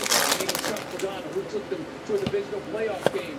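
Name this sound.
card pack wrapper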